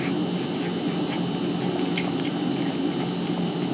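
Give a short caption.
Cat lapping tomato juice off a wooden floor: faint, irregular wet licking clicks.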